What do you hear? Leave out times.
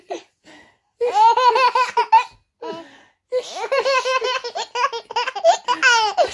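A toddler laughing hard, high-pitched, in three bouts of quick rhythmic 'ha-ha-ha' pulses with short pauses for breath between them.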